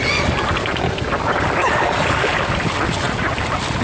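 Wind on the microphone and small lake waves lapping at the shore, with a brief waterfowl call about two seconds in.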